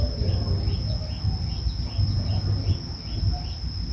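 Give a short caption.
Background insect sound.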